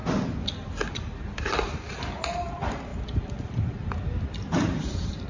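Metal spoon knocking and scraping against ceramic dishes while eating, with several separate clinks. One clink, about two seconds in, leaves a short ring.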